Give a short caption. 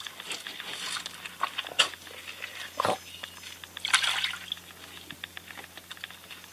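Wet splashing and dripping.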